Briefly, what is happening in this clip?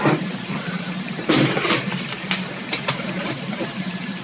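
Sharp knocks and clatters of hard objects being handled and set down, with lighter taps in between.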